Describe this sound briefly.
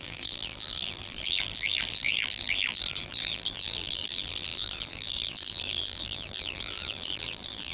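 Common blackbird nestlings begging.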